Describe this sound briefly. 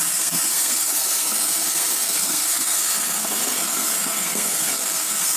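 Tap water running in a steady stream onto a Dyson vacuum's washable filter in a sink, splashing as a hand rubs the filter under it to wash the dust out.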